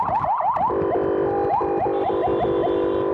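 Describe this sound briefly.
Emergency siren switching modes.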